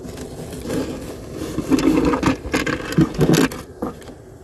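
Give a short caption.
Hands gathering small garden-railway accessories off the layout: irregular scrapes, clicks and light clatter.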